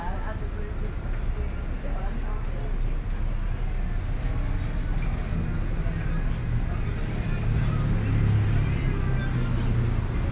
walking on the Road, Traffic Sound, Motorcycle sound, Various shops voices, Binaural recordings, Zoom H4n + Soundman OKM II
Zhongshan District, Taipei City, Taiwan, 6 February